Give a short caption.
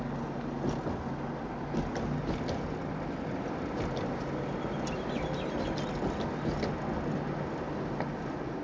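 Steady engine and road noise of a car driving, heard from inside the cabin.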